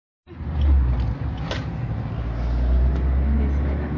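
Car's engine and road noise as a steady low drone heard inside the cabin while driving, starting about half a second in, with a sharp click about one and a half seconds in.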